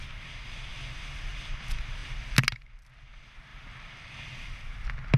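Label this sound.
skiing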